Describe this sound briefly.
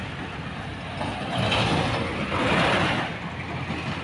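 Heavy diesel trucks climbing a steep hill, their engines running steadily under load as one overtakes another.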